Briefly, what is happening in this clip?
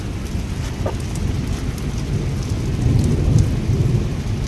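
Rain falling, with scattered drops ticking, under a low rumble.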